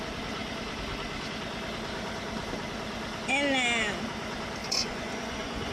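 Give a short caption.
Steady low background hum.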